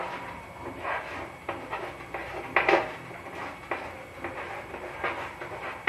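Chalk writing on a blackboard: irregular short taps and scratches as the letters are stroked out, a few to each second.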